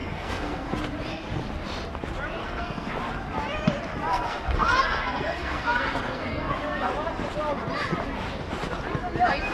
[IIIV+tdr] - Osnovna škola Jelena Ćetković
Belgrade, Serbia, 17 November